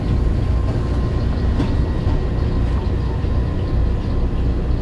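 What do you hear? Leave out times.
Slurpee frozen-drink machine running with a steady low mechanical rumble and a faint steady hum, with a few small clicks.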